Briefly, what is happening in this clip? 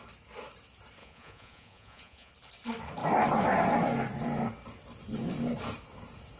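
Two dogs play-wrestling: scattered scuffs and clicks of paws and jaws on dirt.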